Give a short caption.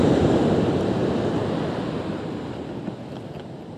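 Sea surf.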